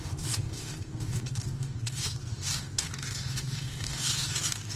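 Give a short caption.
Stainless steel banding strap being handled and pulled off its coil: a series of short metallic scrapes and clicks, over a steady low hum.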